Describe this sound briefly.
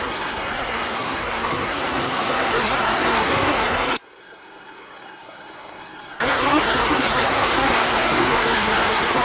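Rushing, splashing water of pool water features such as arcing deck jets and bubblers. It comes in loud stretches.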